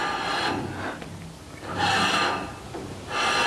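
Slotted and dimpled brake rotor turned by hand, its outer face rubbing against the pads of the small cable-operated handbrake caliper in three rasping passes of about a second each. The scraping is the sign that the handbrake caliper sits slightly out of line with the rotor and might need a very fine adjustment.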